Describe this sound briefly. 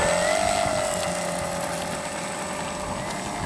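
Electric motor and propeller of a large foam RC P-47 Thunderbolt warbird (Starmax XXL) running steadily at low throttle.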